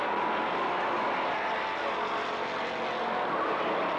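A pack of street stock race cars running at racing speed, their engines blending into a steady, loud drone.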